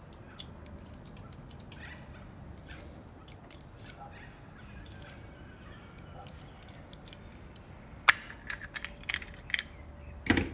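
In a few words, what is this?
carburettor parts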